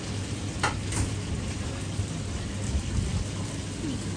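Deep-fat fryer sizzling steadily as kibbeling, battered cod pieces, fry in the oil, with two sharp clicks about a second in.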